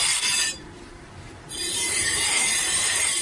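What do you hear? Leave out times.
Edge of a steel meat cleaver ground against a spinning bench-grinder wheel.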